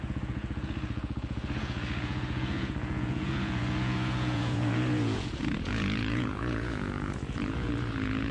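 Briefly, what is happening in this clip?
A single-cylinder KTM 500 EXC dirt bike engine idling close to the microphone.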